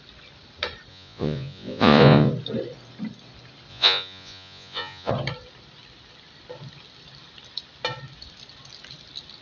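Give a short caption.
Spring rolls deep-frying in hot oil.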